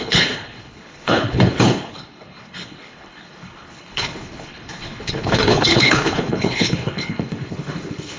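Mallet knocking on a two-stroke snowmobile engine's cylinder to break it loose: a few quick taps, then two heavier blows about 1 and 1.5 seconds in. From about five seconds in, a longer run of metal clinking and rattling as the cylinder is worked up off its studs and piston.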